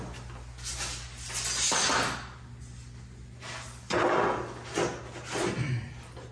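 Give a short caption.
Plywood and tools being handled on a plywood sheet over a concrete floor: a string of separate knocks and clatters.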